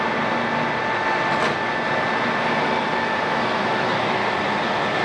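ACER Dynamic 29x60 heavy-duty engine lathe running with its spindle at 420 RPM, a steady machine hum with a faint whine from the geared drive. The carriage is under power feed. A higher whine drops out about one and a half seconds in.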